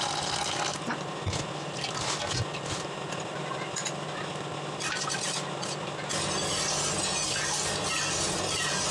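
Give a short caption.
Steeped green tea being poured and strained through a mesh filter bag into a stainless steel pot, faint pouring and dripping.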